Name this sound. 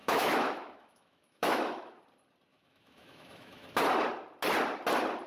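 handgun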